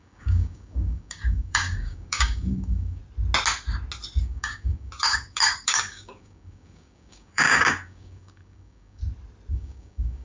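Metal spoon scraping and tapping against a small plastic bowl and the rim of a kadai as fresh milk cream is scooped into rice flour: an irregular run of short clicks and scrapes, with one louder knock a little past the middle.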